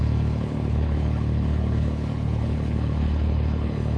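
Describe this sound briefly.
Heavy work vehicle's engine running steadily.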